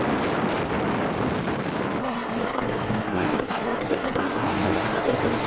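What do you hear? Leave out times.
Steady wind rushing over the microphone of a motorcycle in motion, mixed with the bike's road and engine noise.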